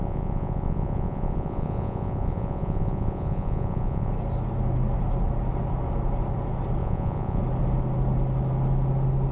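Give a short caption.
5th-generation Chevrolet Camaro driving, with steady engine drone and road noise.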